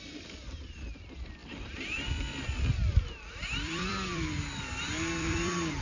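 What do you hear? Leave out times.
Electric motor and propeller of an E-flite Maule M-7 1.5 m RC plane whining as it taxis on grass.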